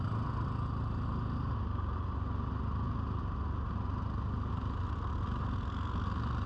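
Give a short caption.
Can-Am Outlander ATV engine running under way, its pitch shifting as it speeds up and settles, over tyre and wind noise.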